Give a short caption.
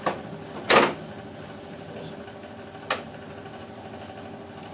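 Split-type air conditioner's indoor unit running on a test start with a steady hum, after a broken part was covered to stop its water leak. A few sharp plastic clicks and snaps come from the front panel and louvre being handled.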